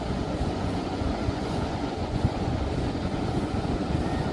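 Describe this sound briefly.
Steady, rumbling roar of surf breaking and whitewater rolling in, with no single wave standing out.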